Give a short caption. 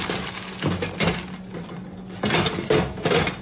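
Plastic zip-top bag crinkling and rustling as hands reach in and pull pieces out.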